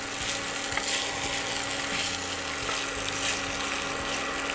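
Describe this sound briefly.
Wooden spatula stirring and scraping fried rice with vegetables around a hot nonstick pan, with a light sizzle and a steady low hum underneath.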